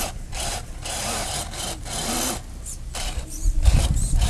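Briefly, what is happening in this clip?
Axial SCX10 RC crawler clambering over logs and branches: irregular scraping, rubbing and knocking of its tyres and chassis on wood.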